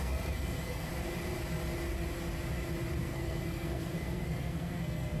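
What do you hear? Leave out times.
Electric freight locomotive running at speed, heard from inside the cab: a steady rumble of wheels on track with a steady multi-tone hum that shifts slightly in pitch a couple of times.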